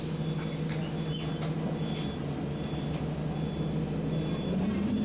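Isuzu Citibus diesel engine idling steadily while the bus stands at a stop. Near the end the engine revs up with a rising pitch as the bus pulls away.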